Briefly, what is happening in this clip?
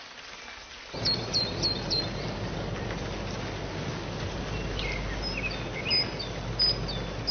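Steady rushing-water noise with birds chirping over it in short notes, often in quick groups of three or four.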